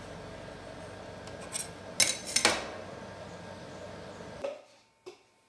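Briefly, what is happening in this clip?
Metal spatula scraping along a steel ice-cream cold plate as it rolls up strips of frozen ice cream.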